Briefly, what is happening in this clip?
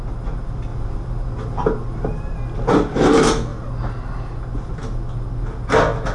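A blade scraping and slicing through the caulk and paint seal around a recessed medicine cabinet's frame, in several short bursts of strokes, over a steady low hum.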